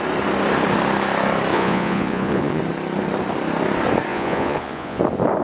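City street traffic noise, with a vehicle engine running nearby as a steady low hum that fades a little past halfway, and wind buffeting the microphone.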